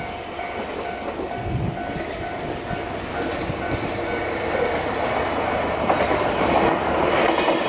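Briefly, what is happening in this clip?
Diesel train approaching and running past.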